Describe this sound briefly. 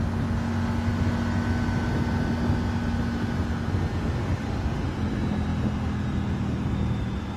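Triumph Tiger 900's three-cylinder engine running steadily at highway cruising speed, with wind rushing over the microphone.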